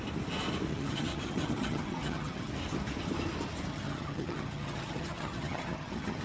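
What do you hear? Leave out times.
Freight cars of a passing train rolling by close at hand: a steady, loud rumble and clatter of steel wheels on the rails.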